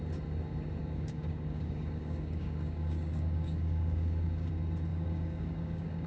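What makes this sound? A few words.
airliner cabin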